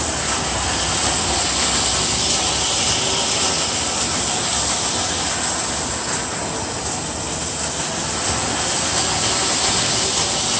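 LeMax Christmas toy train running around its oval track: a steady motor whir and wheel rumble with a high hiss, unchanging throughout.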